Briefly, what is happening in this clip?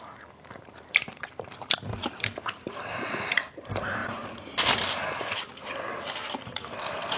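Close-miked biting and chewing of crispy fried chicken, the crust crunching and crackling in many irregular snaps.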